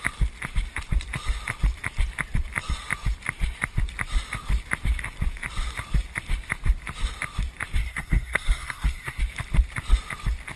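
Running footfalls at race pace on a wet paved path, a regular thud and slap about three times a second, picked up by a GoPro worn by the runner.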